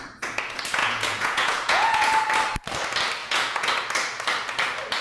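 Audience applauding, dense irregular clapping, with one held high note rising from the crowd about two seconds in and a single sharp knock just before three seconds.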